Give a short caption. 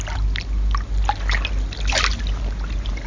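Water trickling and pouring in a shallow creek as a person in soaked clothing moves in it and handles a wet garment, with a few short splashes spread through.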